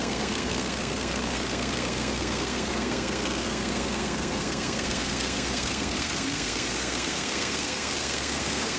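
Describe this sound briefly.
A heavy engine idling steadily, an even low hum with no change in speed.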